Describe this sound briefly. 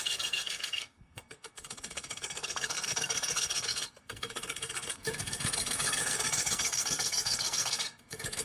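Turning tool cutting into wood spinning on a large wood lathe: a steady scraping, hissing cut, broken by many brief gaps.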